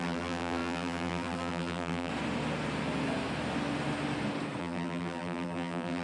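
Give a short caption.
Diesel engines of mobile cranes running steadily under load during a tandem lift, a dense continuous drone.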